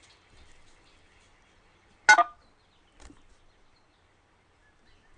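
A single short, sharp noise a little under two and a half seconds in, followed by a much fainter click, over faint room background.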